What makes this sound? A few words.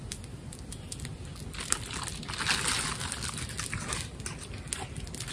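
snack bag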